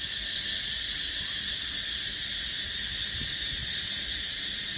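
Steady, high-pitched insect chorus, continuous without a break.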